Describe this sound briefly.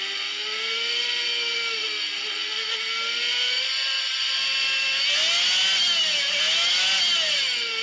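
Stock car engine heard from an onboard camera, a harsh buzzing note rising and falling as the driver gets on and off the throttle.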